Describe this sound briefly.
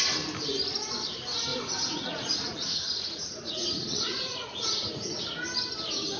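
Many small birds chirping steadily.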